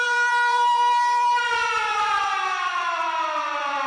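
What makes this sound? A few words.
siren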